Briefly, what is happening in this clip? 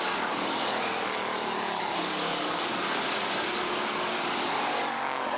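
Street stock race car engines running at racing speed on the track, a continuous engine drone whose pitch rises and falls as the cars pass.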